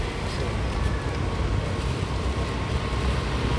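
Motorcycles approaching along the road: a steady low engine rumble, with a faint steady engine hum coming in near the end.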